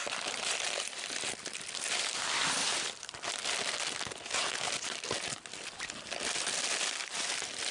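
Gray plastic mailer wrapping crinkling and rustling in irregular bursts as it is cut and torn open by hand.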